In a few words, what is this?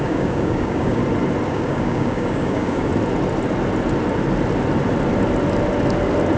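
car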